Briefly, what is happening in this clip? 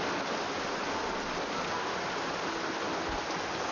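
Steady rain falling on a surface, a loud, even hiss with no breaks.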